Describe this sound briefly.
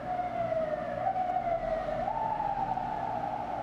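Emergency-vehicle siren wailing.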